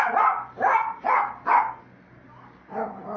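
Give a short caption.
Miniature pinscher barking at its owner in play, more than a dozen sharp barks in irregular bursts with short pauses between them.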